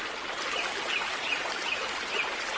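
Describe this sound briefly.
Steady running water.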